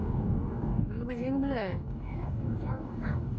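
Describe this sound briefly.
Steady low road and engine rumble heard inside a moving car's cabin.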